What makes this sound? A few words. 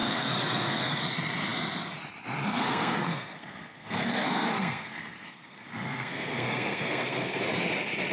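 blowtorch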